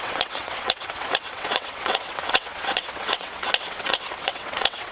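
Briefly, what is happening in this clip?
Kitchen knife cutting garlic on a bamboo cutting board: a few scattered taps.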